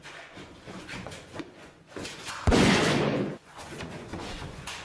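Quick footsteps on a hard corridor floor, then about two and a half seconds in a single loud bang that lasts nearly a second and cuts off suddenly.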